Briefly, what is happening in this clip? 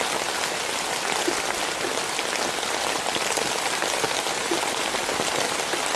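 Steady rain falling on a surface: an even hiss dotted with many small drop taps.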